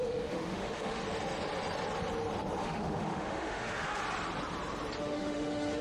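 Highway traffic passing at speed: tyre and engine noise of vehicles going by, swelling in the middle and easing off.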